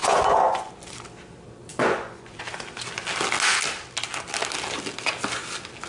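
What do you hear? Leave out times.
Plastic wrap and foam meat trays crinkling and crackling as packs of oxtails are unwrapped and emptied into a glass bowl.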